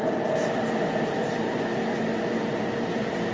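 Steady running noise inside a Chuo Line rapid commuter train car at speed: rumble of wheels on the track with a steady hum underneath.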